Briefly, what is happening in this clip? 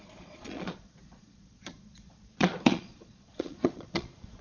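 Brother ST371HD sewing machine stitching a stretch stitch through knit fabric.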